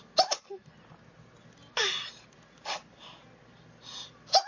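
A woman's short breathy laughs and gasps, four quick bursts with pauses between them.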